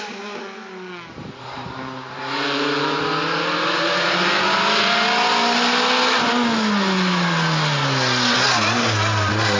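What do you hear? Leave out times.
A first-generation Renault Clio slalom car's engine revving hard. Its pitch climbs and falls again and again as it accelerates between the cones and lifts off for the turns.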